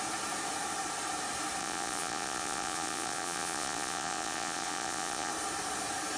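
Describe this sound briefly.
Industrial machine running steadily: a loud, even hiss with several steady humming tones that never change.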